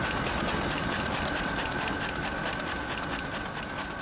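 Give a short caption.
Match-splint cutting machine running, a fast, even mechanical clatter as it cuts wood into matchstick splints that shower out, with a steady high hum under it.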